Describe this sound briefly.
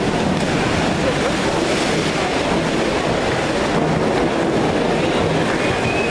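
Steady rushing, hiss-like background din of an indoor diving pool hall.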